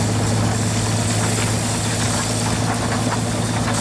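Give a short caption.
Railway snow plow train ramming through deep drifts: a steady low engine drone under the rushing hiss of snow being blasted aside.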